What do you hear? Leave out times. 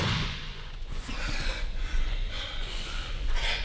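Basketball dribbled hard on a hardwood gym floor.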